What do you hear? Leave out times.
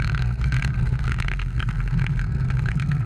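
Wind buffeting a bike-mounted camera's microphone, over the rattle and ticking of road bicycles riding in a pack.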